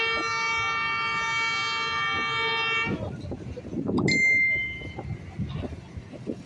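A horn blown in one long, steady, single-note blast for about three seconds. It cuts off, and about a second later comes a click and a brief high ring, over the hum of traffic.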